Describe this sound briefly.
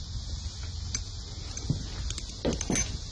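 Metal clinks and light knocks as a Briggs & Stratton V-twin cylinder head and its loose parts are handled and set down on a towel.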